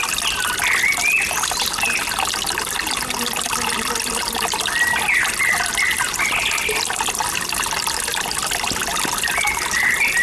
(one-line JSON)
{"title": "Нагірна вул., Вінниця, Вінницька область, Україна - Alley12,7sound14stream", "date": "2020-06-27 13:40:00", "description": "Ukraine / Vinnytsia / project Alley 12,7 / sound #14 / stream", "latitude": "49.21", "longitude": "28.46", "altitude": "246", "timezone": "Europe/Kiev"}